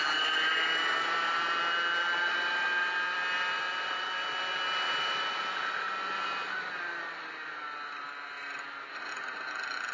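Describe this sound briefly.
Go-kart engine heard from an onboard camera.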